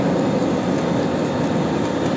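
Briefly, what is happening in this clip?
Steady airliner cabin noise in flight: an even rush of engine and air flow with a faint steady hum running through it.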